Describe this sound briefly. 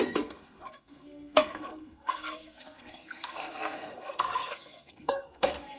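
Steel ladle stirring boiled kidney beans into thick masala gravy in a metal pressure cooker: irregular wet scraping, with sharp clinks of metal on the pot several times.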